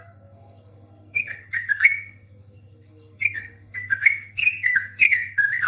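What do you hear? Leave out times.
Yellow-vented bulbul (trucukan) singing.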